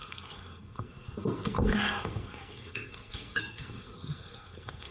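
Metal spoon clinking and scraping against a ceramic plate: several separate light knocks, the loudest just under two seconds in, followed by a short scrape.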